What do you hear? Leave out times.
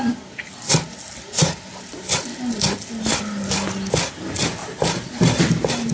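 A cleaver chopping green onions on a thick wooden chopping block.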